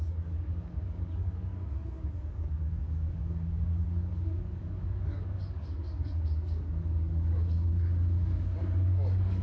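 A steady low rumble that swells near the end.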